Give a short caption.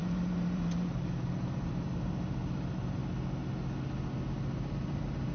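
Semi-truck's engine and tyres running at highway speed, heard from inside the cab as a steady drone and road rumble.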